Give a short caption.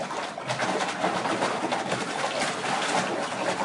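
A dog pawing and digging in a rubber water trough, the water splashing and sloshing continuously.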